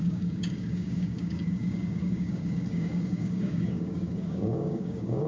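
A car engine idling steadily nearby, with a steady low hum. A voice is heard briefly near the end.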